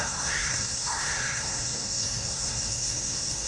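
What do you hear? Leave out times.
Crows cawing several times in short calls, over a steady high hiss.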